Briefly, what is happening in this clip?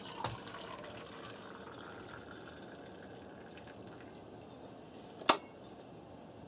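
Firewood burning in a small stove: a steady low hiss broken by irregular sharp crackling pops, a few of them loud.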